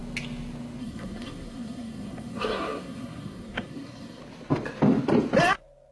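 A man eating soup and crying, with wet slurping and muffled sobs over a steady hum from an old tape recording. From about four seconds in come several loud, strained, wavering cries, which cut off suddenly.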